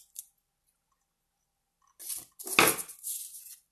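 Two pieces of box cardboard scraping and rubbing against each other as their cut slits are pushed together by hand: a few short, scratchy sounds starting about two seconds in.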